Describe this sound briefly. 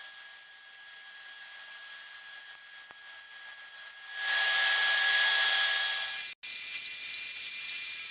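Arc welding on the steel Dana 44 axle tube and inner C knuckle: a crackling hiss that comes in two stretches, one short and one longer.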